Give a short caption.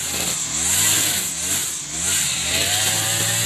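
Echo RM435 40cc two-stroke brush cutter running at high speed, its trimmer head cutting through thick goosegrass. The engine note sags and recovers over and over.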